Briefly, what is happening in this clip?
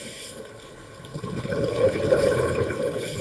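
Scuba diver breathing through a regulator: a short hiss on each inhale.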